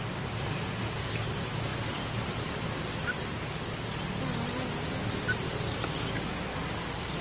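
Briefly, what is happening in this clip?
A faint, steady, high-pitched insect chorus, with a few brief short chirps in the later part.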